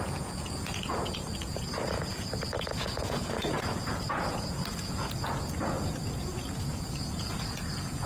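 A cat crunching dry kibble from a metal tray: irregular crisp crunches, with a quick run of them about two and a half seconds in. Steady insect chirring continues behind it.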